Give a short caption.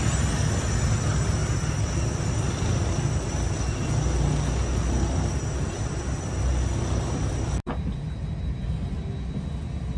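Steady noise of a parked jet airliner at the gate, heard from the jet bridge: a deep rumble with a high, constant whine.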